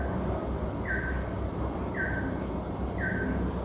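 A bird calling a short note that drops slightly in pitch, repeated evenly about once a second, over a faint steady high whine and a low hum.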